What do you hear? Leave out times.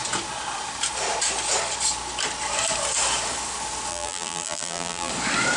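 Light, irregular plastic clicks and taps as a model passenger car is handled and set onto the rails, its wheels clicking into place on the track.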